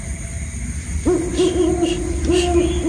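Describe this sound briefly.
Hooting calls in the dark.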